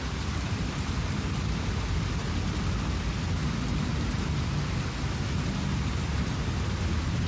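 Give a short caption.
Water of a rockwork fountain splashing and cascading steadily.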